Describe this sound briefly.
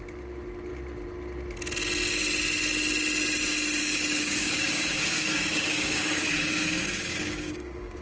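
Wood lathe running with a steady hum while a turning tool cuts into a spalted beech bowl, giving a rough hiss.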